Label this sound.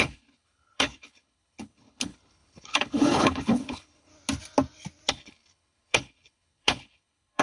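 knife chopping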